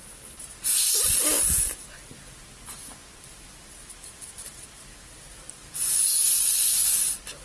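Two strong puffs of breath blown through a drinking straw to push a drop of blue watercolour across paper: a blow of about a second starting about half a second in, with a low rumble of breath on the microphone, and a longer one of about a second and a half starting about five and a half seconds in.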